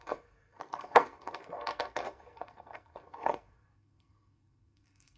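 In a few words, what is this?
plastic packaging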